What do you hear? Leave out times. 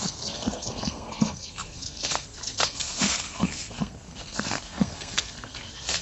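Goats browsing and moving through dry thorn scrub: irregular crunching and crackling of dry twigs and leaves, with soft low thuds.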